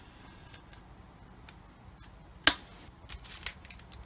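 Masking tape being peeled and handled with tweezers on a painted plastic model: a few faint light ticks, one sharp click a little after halfway, then a short crackly rustle near the end.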